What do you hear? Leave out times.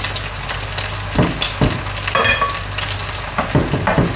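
Beef pieces sizzling as they sear in hot oil in a frying pan, being laid in one by one to brown.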